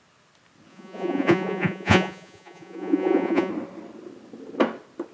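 Kitchen drawers sliding on their runners: one drawer is pushed shut with a knock about one and a half seconds in, then another is pulled open. A sharp click follows near the end.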